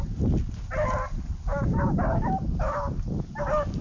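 A pack of rabbit hounds baying on a hot rabbit trail: many short calls several a second from more than one dog, overlapping. Under them is a low rustle of footsteps through tall dry grass.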